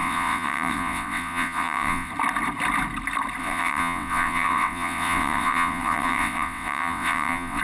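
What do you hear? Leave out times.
Laser dinghy's hull planing through choppy water: a steady rush of water with uneven splashes of spray and chop against the hull, and wind buffeting the microphone.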